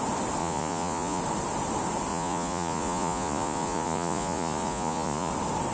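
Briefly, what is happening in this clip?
Waterfall.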